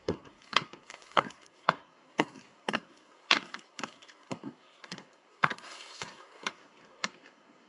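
Loose rocks clacking and knocking against one another as they are stacked onto a stone fire ring, about two sharp knocks a second, stopping near the end.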